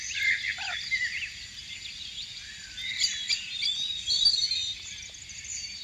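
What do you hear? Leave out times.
A flock of birds chirping and chattering without pause.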